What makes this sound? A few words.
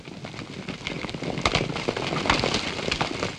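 horse hooves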